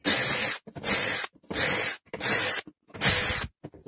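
DeWalt cordless drill boring five shelf-pin holes in quick succession through a Kreg shelf pin jig into OSB board, the bit stopped at set depth by a depth stop. Each hole is a short burst of about half a second, with brief pauses between as the drill moves from hole to hole.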